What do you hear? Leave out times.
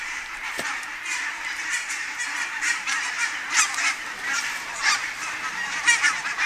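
A flock of geese flying overhead, many birds honking at once.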